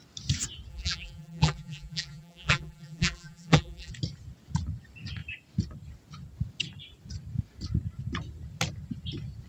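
Irregular clicks and light knocks, about one or two a second, over a low rumble.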